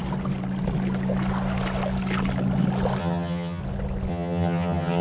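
Small water sounds lapping and trickling against the rocky shore, a crackly hiss with many small splashes, over a steady low hum.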